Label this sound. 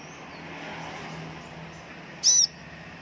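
sunbird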